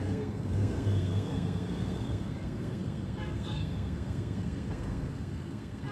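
Road traffic rumbling in the background, with a few short horn toots, one of them near the end.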